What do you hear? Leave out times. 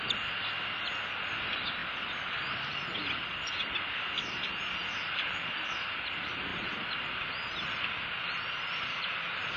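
Steady outdoor background dominated by insects: a continuous high drone with a thin high tone running through it, and scattered light ticks.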